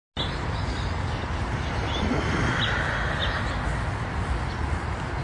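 Outdoor background hiss with a few faint, short bird chirps scattered through it. The sound cuts out completely for a moment at the very start.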